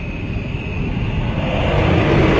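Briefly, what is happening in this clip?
Engine noise swelling to a loud steady run with a steady hum.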